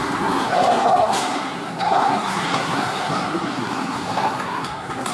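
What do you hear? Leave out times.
Ice hockey rink during play: indistinct distant shouting from players and onlookers, mixed with scattered sharp clacks of sticks and puck on the ice and boards.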